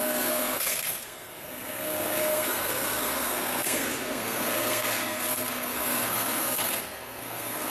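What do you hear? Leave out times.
Roll-forming line with a flying shear running steadily, steel sheet hissing and rubbing through the rollers with a low hum.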